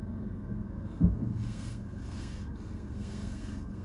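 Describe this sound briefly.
Car cabin noise while driving: a steady low road and engine rumble.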